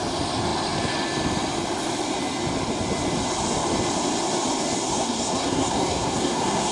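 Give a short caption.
McDonnell Douglas MD-80-series airliner's rear-mounted Pratt & Whitney JT8D turbofans running at taxi power.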